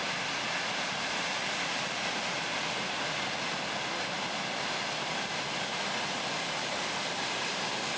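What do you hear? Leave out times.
Trains moving through a station: a steady, even rushing noise of rail wheels on track.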